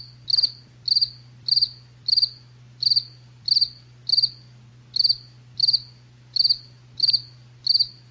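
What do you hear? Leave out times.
A cricket chirping.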